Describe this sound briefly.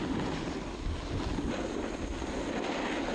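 Wind rushing over the microphone of a camera carried downhill on skis.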